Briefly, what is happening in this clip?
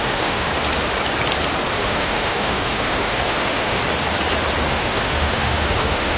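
Steady rain: an even hiss dotted with the small ticks of individual drops.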